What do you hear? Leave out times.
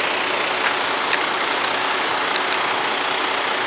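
Boom delivery truck's engine running steadily.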